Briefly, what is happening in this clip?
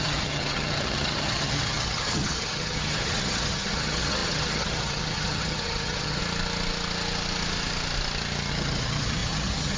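Gas-engine pressure washer running steadily, its water jet hissing against a car's body panels.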